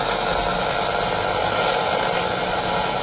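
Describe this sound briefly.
Steady static hiss from a cheap Coby shortwave radio's speaker while it is tuned around 9.5 MHz, with no station coming in.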